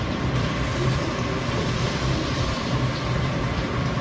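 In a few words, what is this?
frying food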